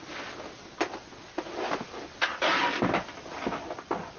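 Handbags being handled at a closet shelf: rustling with a few sharp clicks and light knocks, loudest around three seconds in.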